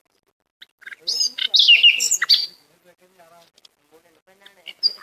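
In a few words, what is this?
bird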